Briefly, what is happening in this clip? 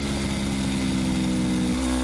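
A 300-class superstock race motorcycle's engine held at high revs at racing speed, its pitch rising through the gears and stepping abruptly several times at gear changes, over steady wind rush.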